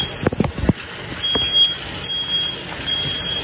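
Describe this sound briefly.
Smoke alarm sounding high, steady beeps in groups of three, with a pause after each group.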